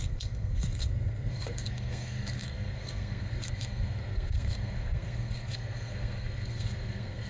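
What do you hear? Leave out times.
Kitchen knife cutting an onion held in the hand: irregular sharp clicks as the blade cuts through, over a steady low hum.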